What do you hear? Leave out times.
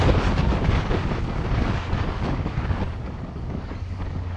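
Wind rushing loudly over the microphone of a 1999 Yamaha YZF-R6 at speed.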